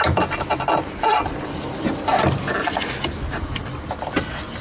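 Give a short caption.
Irregular clicks, taps and knocks of hands handling an electric brake-booster vacuum pump and its vacuum hose in a car engine bay.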